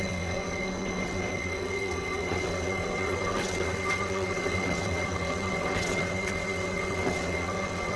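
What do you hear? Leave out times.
Label printing press running: a steady mechanical hum with a constant high whine.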